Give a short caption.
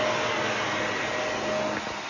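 Shark upright vacuum cleaner running on carpet, a steady motor hum with a thin whine.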